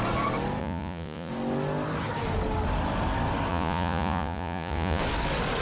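Mercedes-Benz SLS AMG's 6.2-litre V8 revving hard under acceleration, its pitch climbing over the first two seconds, dropping, then rising and falling again.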